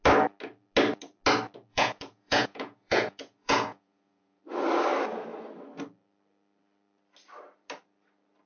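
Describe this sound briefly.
Small neodymium magnetic balls clicking sharply as they snap onto one another, in irregular single clicks and quick runs.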